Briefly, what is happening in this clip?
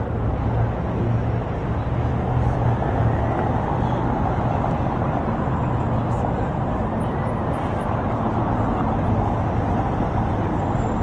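Steady city traffic noise from cars and buses.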